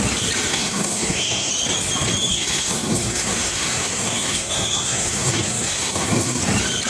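Automated lighter production machine running: a loud, steady mechanical clatter and rattle, with a few brief high-pitched squeals about one and a half seconds in and again about four and a half seconds in.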